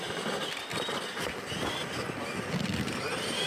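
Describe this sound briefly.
Electric radio-controlled monster trucks running on a dirt track: their motors whine, rising and falling in pitch as the throttle changes, with several sharp knocks mixed in.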